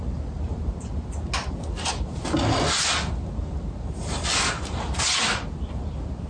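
Short rubbing and rustling sounds of painting materials being handled, about three of them around the middle, the first the loudest, with a few faint clicks.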